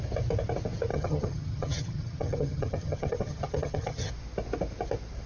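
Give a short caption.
White paint marker writing on a paper label: a quick, irregular run of faint scratches and taps of the tip as the letters are drawn.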